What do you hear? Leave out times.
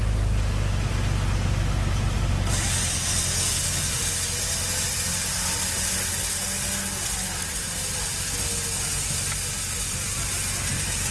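Jeep Wrangler engine running steadily while its front electric winch hauls it up a rock ledge.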